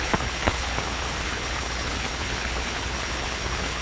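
Steady low hiss and hum of an old film soundtrack, with three faint clicks in the first second.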